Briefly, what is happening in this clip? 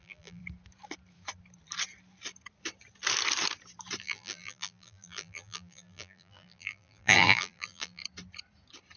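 Dry toast-crunch cereal squares crunching in a series of separate crackling bursts.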